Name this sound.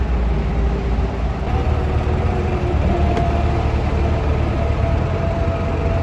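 tow truck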